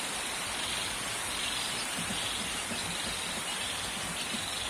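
Steady light drizzle falling, an even hiss of rain.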